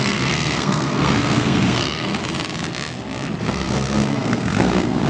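Racing quad (ATV) engines revving hard, their pitch rising and falling as they accelerate and pass, with a brief drop in loudness about three seconds in.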